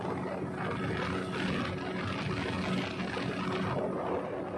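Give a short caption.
Outboard engine of a passenger longboat running steadily at speed, a constant hum under loud rushing wind and water.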